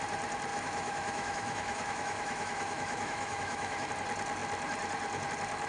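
Singer computerized sewing machine stitching through fabric at a steady speed, sewing its decorative pattern number 12: a steady motor whine with the rapid needle stitching.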